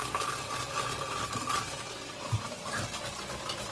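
Electric hand mixer running on low, beating softened butter and sugar in a mixing bowl, with its beaters scraping against the bowl. It stops about two seconds in, followed by a few light knocks and clinks.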